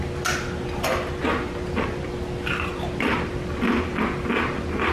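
Crunching of a Blaze Doritos tortilla chip being bitten and chewed, a crisp crunch about every half second.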